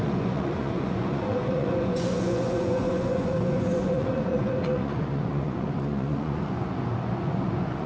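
MTR Kwun Tong line metro train running through a tunnel, heard from inside: a steady rumble of wheels on track with a hum from the running gear. A steady whine holds from about one and a half to four and a half seconds in, with a brief hiss over part of it.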